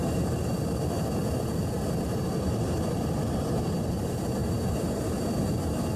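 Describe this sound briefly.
Cabin noise of an Embraer ERJ-145 on approach to landing: its rear-mounted Rolls-Royce AE 3007 turbofan running steadily, a loud even rush with a thin high whine.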